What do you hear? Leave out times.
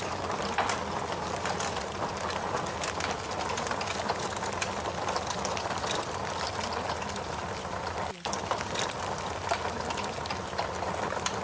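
Forest rain and fire ambience.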